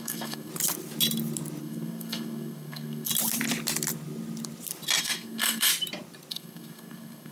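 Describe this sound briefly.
Metal-cutting band saw cutting through steel angle.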